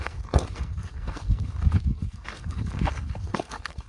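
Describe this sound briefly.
Footsteps crunching over loose gravel and rocky desert dirt at a walking pace.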